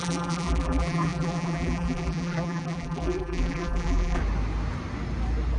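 City street ambience: a steady low rumble of traffic with indistinct voices, and a short hiss about a third of half a second in.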